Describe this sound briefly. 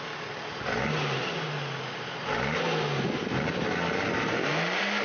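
Toyota Land Cruiser 70's engine revving up and down over and over as the truck struggles in a deep mud rut, with tyre and mud noise at each peak of the revs.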